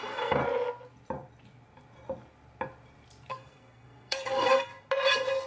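Long metal spatula scraping stir-fried chicken out of a frying pan into a ceramic bowl: a scrape, several sharp taps of metal on the pan, then two longer, louder ringing scrapes near the end.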